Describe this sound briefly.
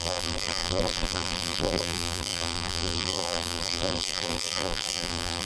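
Steel slotted spoon scraping and clinking against a metal kadhai as chopped onions are stirred while frying in oil, over a steady sizzle.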